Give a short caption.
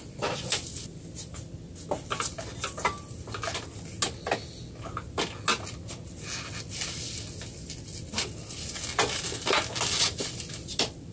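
Scattered small clicks, taps and scrapes of hands working inside a steam humidifier's plastic housing: loosening the hose clamp on the steam hose at the top of the tank and pulling off the wire connectors.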